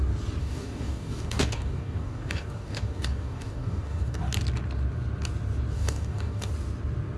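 Hands handling a new iPad and its packaging: scattered crinkles and sharp ticks of plastic film and box, the loudest about one and a half seconds in, over a faint low hum.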